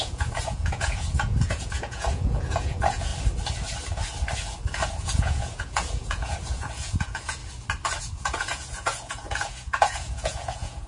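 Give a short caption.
A spoon stirring and scraping rice toasting in oil in a metal canteen cup: a run of irregular clicks and scrapes against the metal, over a low rumble of wind on the microphone.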